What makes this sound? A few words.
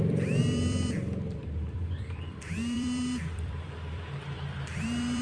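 horn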